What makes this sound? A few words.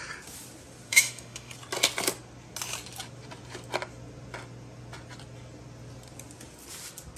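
plastic containers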